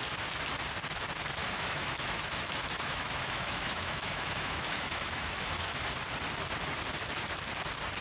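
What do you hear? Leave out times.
Heavy rain falling steadily on a wooden deck and broad-leaved shrubs, with water streaming off the edge of a thatched roof. An even, dense hiss full of tiny patters, unchanging throughout.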